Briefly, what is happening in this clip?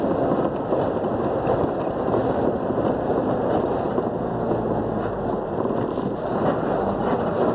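City bus under way, heard from inside: its engine runs with a continuous din of road noise and rattling body, the engine pitch shifting a few times as it changes speed.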